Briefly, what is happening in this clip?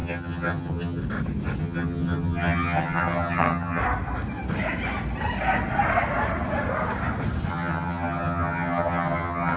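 A dog vocalizing on and off over a steady low rumble.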